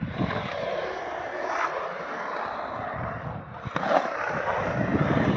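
Skateboard wheels rolling on smooth concrete, a steady rumble that grows heavier near the end as the board carves down a bank, with a couple of sharp clicks along the way.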